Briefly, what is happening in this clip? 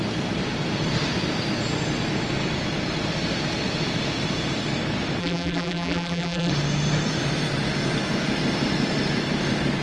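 A truck's diesel engine heard from inside the cab, pulling at low speed.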